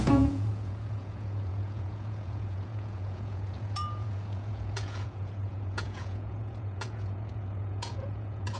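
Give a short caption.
Metal spatula stirring food in a wok, with scattered sharp clinks and scrapes against the pan, over a steady low hum.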